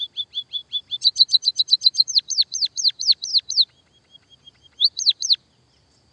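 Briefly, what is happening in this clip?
White-headed munia singing: a few single chirps.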